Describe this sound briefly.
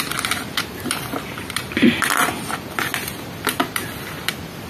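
Small plastic LEGO pieces clicking and tapping as they are handled and set down on a tabletop: scattered light clicks.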